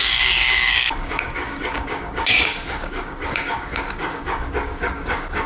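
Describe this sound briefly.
Electric dog-grooming clippers buzzing steadily as they shave a Newfoundland's paws.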